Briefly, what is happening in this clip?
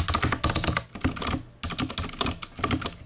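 Durgod Taurus K320 Nebula tenkeyless mechanical keyboard, with Cherry MX Silent Red switches, lubed stabilizers and stock double-shot PBT keycaps, being typed on in a sound test.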